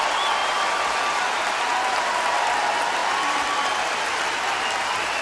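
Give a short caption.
Large live-concert audience applauding and cheering, with scattered whistles over the clapping.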